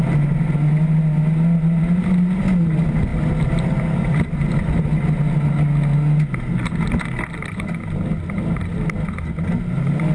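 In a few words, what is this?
car engine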